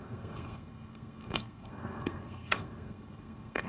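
A handful of sharp, short plastic clicks and taps from a clear eyebrow-product tube and its spoolie wand being handled close to the microphone, with faint soft rustling between them.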